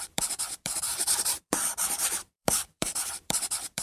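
Chalk scratching on a chalkboard as letters are written out: a quick run of short scratchy strokes, each opening with a light tap and separated by brief pauses.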